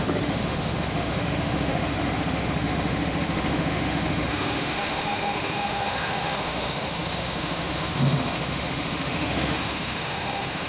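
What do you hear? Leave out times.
Home-built band sawmill running steadily, its engine going and the band blade ripping teak.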